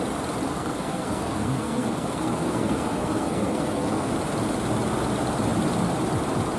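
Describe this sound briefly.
Steady rush of small waves breaking on the beach, with a low drone of fishing-boat engines offshore.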